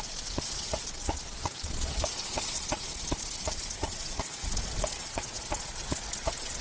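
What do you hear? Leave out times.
Food frying in a pan: a loud, steady sizzle with many small pops, starting and stopping abruptly.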